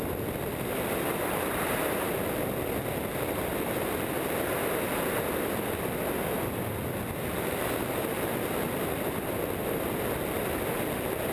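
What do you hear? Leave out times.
Steady, loud rush of wind over a microphone mounted on a hang glider in flight.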